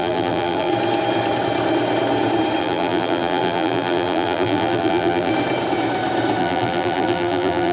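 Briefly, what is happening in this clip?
Electric household sewing machine running steadily at speed, its motor humming under the rapid, even clatter of the needle, as it stitches the finishing seam on a cloth face mask.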